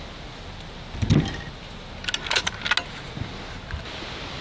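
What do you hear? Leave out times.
A shot from a .22 PCP air rifle at a .22 Magnum cartridge held in a revolver cylinder.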